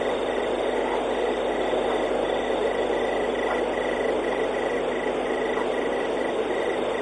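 Night insects chirping: a high, even chirp repeating a few times a second over a steady hiss.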